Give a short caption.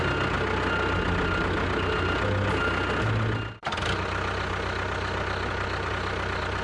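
Small motor of a miniature DIY model construction vehicle running steadily, in several cut-together stretches.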